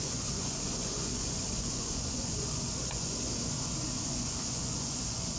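Steady, high-pitched insect chorus over a low, steady hum, with a single sharp click about halfway through.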